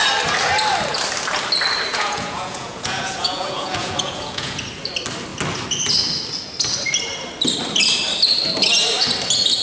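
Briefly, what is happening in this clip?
Basketball game in a gym: the ball bouncing repeatedly on the hardwood court amid players' voices and calls, echoing in the large hall.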